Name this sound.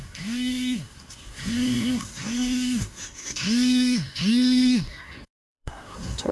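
vehicle horn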